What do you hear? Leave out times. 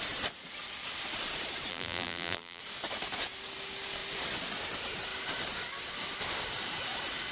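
Angle grinder cutting through an ATV's metal front axle.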